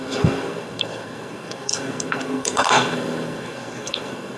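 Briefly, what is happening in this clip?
Small, sharp clicks and taps from hands and a small tool working on an opened Samsung Galaxy S4's plastic frame on a tabletop. They come in scattered ones and twos.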